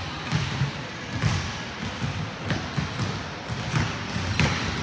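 Basketballs bouncing on a hardwood gym floor: a string of irregular thuds, roughly one or two a second.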